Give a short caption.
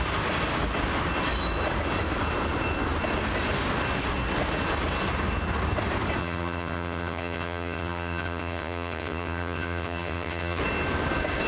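Loaded ethanol tank cars of a long freight train rolling past, their steel wheels rumbling and clacking steadily over the rails. A faint steady high whine runs through the rumble.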